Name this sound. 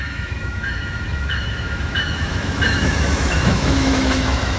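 train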